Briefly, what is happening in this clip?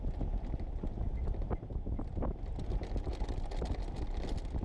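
A vehicle driving over a rough gravel rail-bed trail: a steady rumble of engine and tyres, with frequent knocks and rattles from the bumps.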